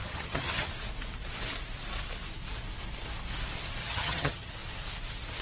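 Plastic garbage bags rustling and crinkling as they are handled and shifted, with a steady low hum underneath.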